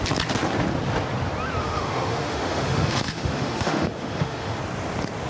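Aerial firework shells bursting at night: a quick cluster of three sharp bangs near the start, another three around three to four seconds in and one more near the end, over a continuous rumble of the ongoing display.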